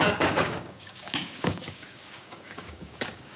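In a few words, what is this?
audience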